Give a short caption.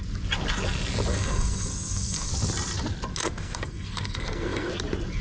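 Shimano Saragosa 5000 spinning reel casting and retrieving a topwater popper.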